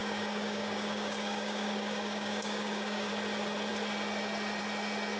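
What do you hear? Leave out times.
Electric hot-air popcorn popper running, its fan motor giving a steady hum and blowing air.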